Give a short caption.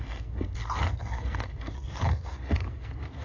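Close-miked chewing of a mouthful of powdery freezer frost: a dense, unbroken run of crackly crunches, with a few louder bites.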